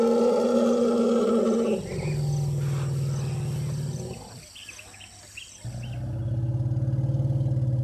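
Asian elephant calls: three long, steady, pulsing vocalizations of a few seconds each. The first is higher, rising quickly at the start; the next two are deeper, with a short quieter gap between them.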